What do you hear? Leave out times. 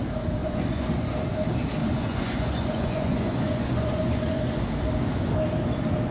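London Underground S Stock train pulling slowly into the platform, rumbling over the rails.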